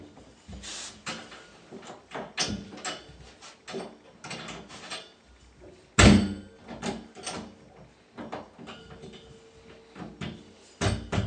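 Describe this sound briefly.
Irregular knocks, clicks and metal clinks from chrome radiator valves and compression fittings being handled and fitted onto copper pipes by hand, with several much louder thuds spread through.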